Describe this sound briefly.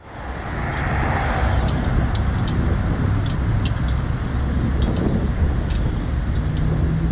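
Road traffic with engines idling at a stop: a steady low rumble of engines and traffic.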